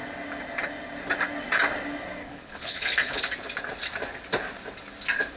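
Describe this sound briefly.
Balls of mikate dough frying in hot oil.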